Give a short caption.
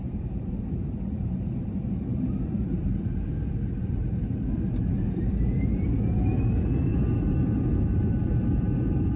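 Airbus A320's jet engines spooling up to takeoff thrust, heard from inside the cabin.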